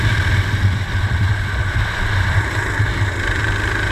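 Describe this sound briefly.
Four-stroke race kart engine running hard at racing speed, heard from on board the kart. The sound is steady.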